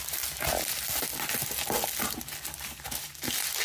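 Plastic packing tape and bubble wrap crinkling and tearing as a heavily taped parcel is cut open with a blade: irregular crackles and small snaps, with one sharper snap about two seconds in.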